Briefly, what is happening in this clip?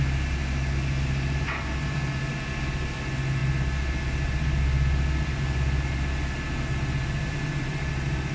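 Paper tube polishing machine running steadily: a deep motor hum that rises and falls unevenly, with a thin steady whine above it.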